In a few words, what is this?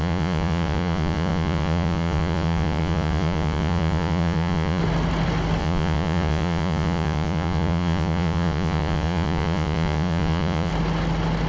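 rain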